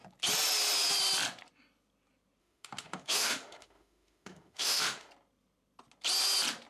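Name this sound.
drill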